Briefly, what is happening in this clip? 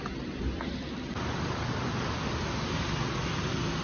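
Steady low rumble of background noise, heaviest in the bass.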